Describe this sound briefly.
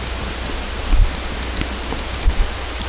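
Computer mouse clicking a few times faintly while paint is dabbed on in an image editor, over a steady hiss from the microphone.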